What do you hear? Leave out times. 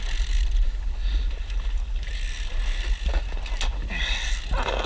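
Wind rumbling on the microphone over the hiss of open water.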